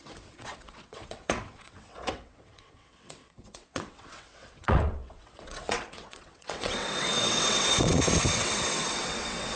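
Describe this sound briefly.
A few clicks and knocks.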